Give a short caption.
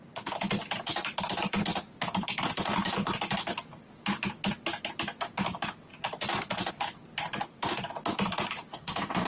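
Typing on a computer keyboard: rapid key clicks in runs, broken by a few short pauses.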